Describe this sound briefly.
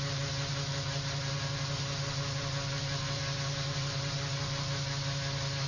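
John Deere 9670 combine running, heard from inside the cab while it unloads corn through its unloading auger into a grain trailer.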